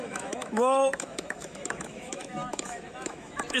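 Scattered, irregular hand claps from a line of players, under a man announcing in Hindi.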